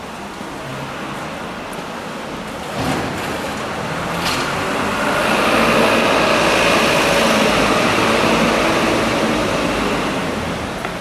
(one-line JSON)
{"title": "Fullmoon Nachtspaziergang Part VII", "date": "2010-10-23 23:33:00", "description": "Fullmoon on Istanbul, walking into quieter areas, towards Bomonti.", "latitude": "41.06", "longitude": "28.99", "altitude": "120", "timezone": "Europe/Istanbul"}